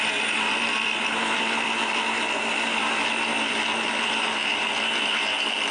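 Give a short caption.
Electric mixer grinder running steadily, grinding granulated sugar into powder in its small stainless-steel jar.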